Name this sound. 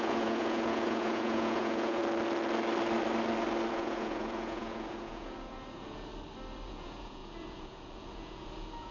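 aircraft engine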